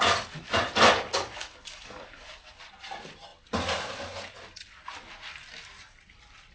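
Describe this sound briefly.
A hand stirring and rubbing dry split pigeon peas in an aluminium basin: the grains rustle and rattle against the metal in irregular bursts. A voice speaks briefly in between.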